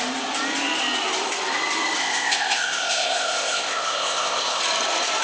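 Matterhorn Bobsleds sled climbing the chain lift inside the dark mountain: a steady mechanical rumble with rapid, even clacking, about four to five a second, and long high squeals that glide slowly down in pitch.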